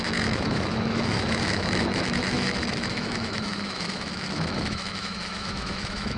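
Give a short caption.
SK450KK2 quadcopter's electric motors and propellers running in flight, a steady hum that wavers up and down in pitch as the throttle changes, over a continuous rushing noise.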